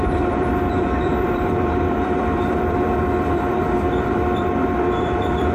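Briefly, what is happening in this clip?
Electric local train running on the Chūō Main Line, heard from inside the passenger car: a steady running rumble and hum.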